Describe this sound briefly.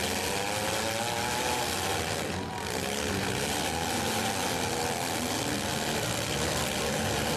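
Engines of several compact demolition-derby cars running and revving at once, their pitch rising and falling as they accelerate and ram each other.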